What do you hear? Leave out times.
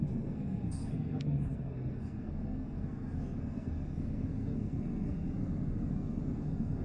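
Inside a 2019 MAN 18.310 compressed-natural-gas city bus with a Voith automatic gearbox on the move: a steady low engine and road drone with small clicks and rattles from the body.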